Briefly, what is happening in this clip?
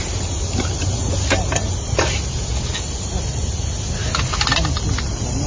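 Wood fire crackling in a small wood-burning tent stove: irregular sharp pops and ticks, about ten, over a steady low rumble of wind.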